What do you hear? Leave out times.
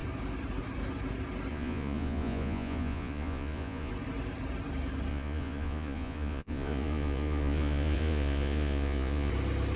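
Diesel engine of a pick-and-carry mobile crane running, heard from inside the cab.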